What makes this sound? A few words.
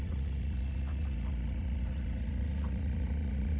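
traffic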